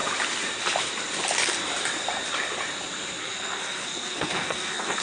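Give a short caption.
Tropical forest ambience: a steady high insect drone at two pitches, with scattered crackles and rustles in dry leaf litter.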